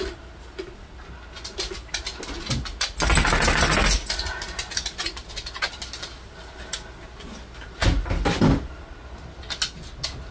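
Plastic clicks and rattles from a cordless stick vacuum being handled and worked on by hand. A loud rattling clatter comes about three seconds in, and sharper knocks follow near the middle and end.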